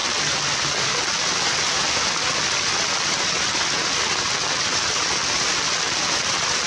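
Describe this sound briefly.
Steady rain: an even, unbroken hiss of falling drops with no pauses or changes.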